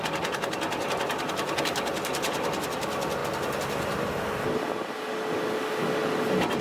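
Tractor-driven ARPAL branch chopper running, chopping branches into short firewood pieces with a fast, even mechanical clatter over the hum of the drive. The clatter thins out about halfway through, leaving a steady hum, then picks up again near the end.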